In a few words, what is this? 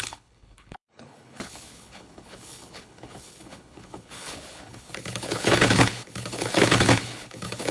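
slime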